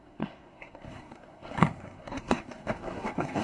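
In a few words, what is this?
slime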